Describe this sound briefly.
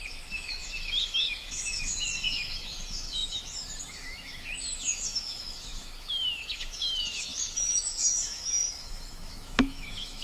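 Songbirds singing in a dawn chorus.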